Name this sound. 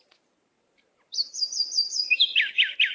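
bird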